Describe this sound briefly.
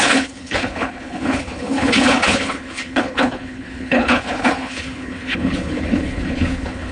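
Steady hum inside a parked, empty airliner cabin, with scattered knocks and clatters of things being handled in the galley and aisle.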